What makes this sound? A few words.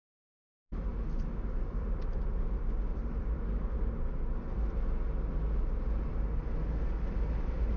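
car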